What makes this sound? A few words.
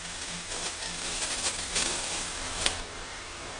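static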